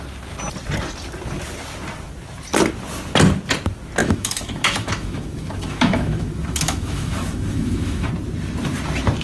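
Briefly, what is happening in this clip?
Metal wrench clicks and tool clanks as nuts are tightened on a motorcycle's chain drive: a scatter of separate sharp clicks, some in quick clusters.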